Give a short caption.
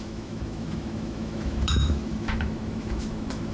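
A cabbage-and-egg pancake sizzling steadily in a rectangular frying pan.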